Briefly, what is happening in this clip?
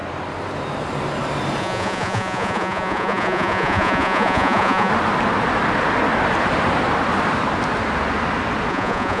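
City street traffic noise.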